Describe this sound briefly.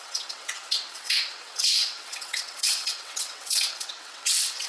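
Baked shrimp's shell crackling and snapping as it is peeled by hand.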